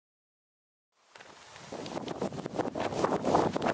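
Silent for about the first second, then outdoor sound fades in: wind on the microphone, with many small crackles and clicks.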